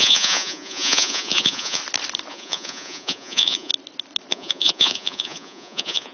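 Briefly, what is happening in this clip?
Footsteps crunching through dry leaf litter, twigs and ferns on a woodland floor, heard as a run of irregular crackles and snaps.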